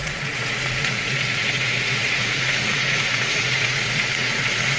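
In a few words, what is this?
frying onions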